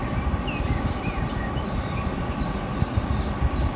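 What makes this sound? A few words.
bird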